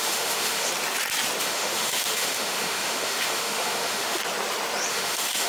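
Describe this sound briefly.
A shallow stream running steadily over rocks.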